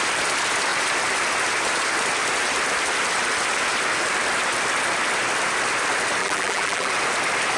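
Audience applauding in a hangar, a steady dense round of clapping that starts abruptly and holds at full strength throughout.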